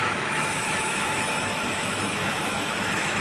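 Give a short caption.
Steady mechanical running noise of a wheel press as a railway wheel is pressed onto its axle.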